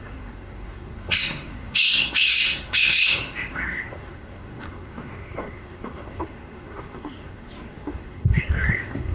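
Four loud, harsh bird calls in quick succession between about one and three seconds in, followed by a few softer, short falling chirps. Low thumps come near the end.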